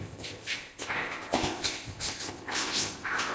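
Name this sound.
door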